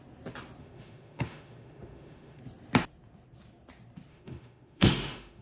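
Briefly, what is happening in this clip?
Kitchen handling sounds while making cinnamon rolls.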